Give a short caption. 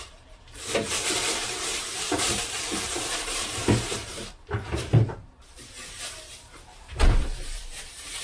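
Kitchen handling noises.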